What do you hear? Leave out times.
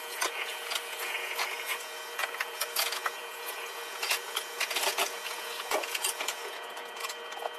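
Dishes and kitchen items being handled at a sink and dishwasher: scattered sharp clicks, knocks and light clatter throughout, over a steady hum.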